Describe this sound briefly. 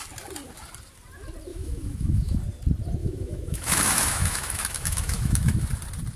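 Domestic pigeons cooing repeatedly.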